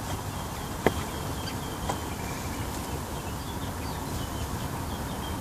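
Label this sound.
birds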